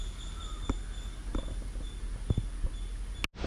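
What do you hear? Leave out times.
Wind outdoors: a low steady rumble with a few light clicks and a faint high steady tone.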